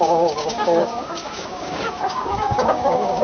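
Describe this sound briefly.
Brahma hens clucking and calling as a flock, with short repeated calls throughout.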